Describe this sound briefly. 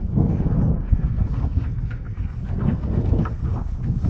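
Wind buffeting the microphone and water slapping against a small sailing dinghy's hull, with scattered knocks and splashes as the boat sails.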